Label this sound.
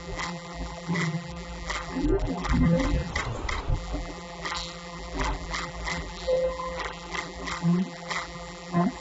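camera shutter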